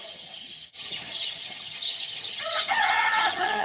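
A rooster crowing once in a long, held call over a steady hiss of background noise, starting past the middle.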